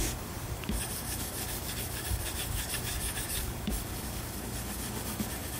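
Apple Pencil tip tapping and stroking on an iPad Pro's matte screen protector: faint, quick scratchy strokes, with a few light taps, one of them about three and a half seconds in.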